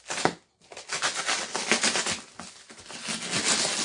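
Black plastic packaging wrap being crinkled and pulled at by hand as a parcel is torn open, a dense crackling rustle with a short burst about half a second in and near-continuous crinkling from about a second in.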